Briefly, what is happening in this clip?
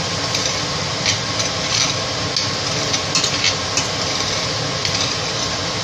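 A spatula stirring curry in a stainless steel pot, scraping and tapping against the metal again and again.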